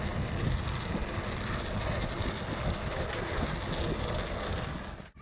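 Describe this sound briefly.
Wind buffeting the camera microphone, a steady low rumble.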